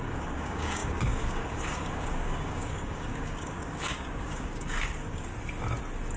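Gloved hand kneading and squeezing soft, crumbly cookie dough in a glass bowl: a soft, squishing sound with a few faint clicks.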